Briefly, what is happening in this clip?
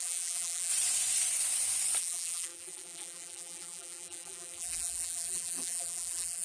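Broccoli, cauliflower, carrots and potatoes sizzling in oil in a frying pan, with a wooden spoon scraping and knocking against the pan now and then as they are stirred.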